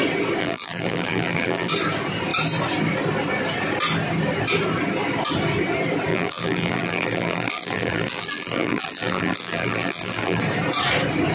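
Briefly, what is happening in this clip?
Spatula stirring and tossing stir-fry in a stainless steel wok.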